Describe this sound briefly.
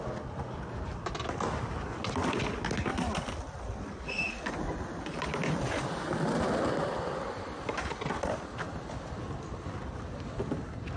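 Skateboards on concrete: wheels rolling, with scattered sharp clacks of boards popping and landing.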